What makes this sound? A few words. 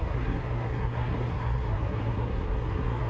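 vehicle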